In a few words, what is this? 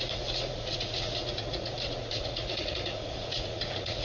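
computer keyboard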